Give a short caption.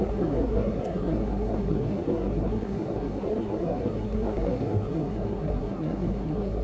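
Twin turboprop engines and propellers of a de Havilland Canada Dash 8-100 running at low taxi power, a steady drone with several humming tones over a deep rumble.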